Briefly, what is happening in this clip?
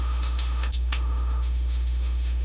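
Steady low electrical hum with a few faint scratchy strokes and two short clicks.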